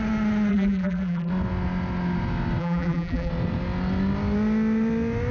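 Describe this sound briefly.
Sport motorcycle engine heard from onboard at track speed, its note rising and falling as the throttle is opened out of corners and rolled off into them.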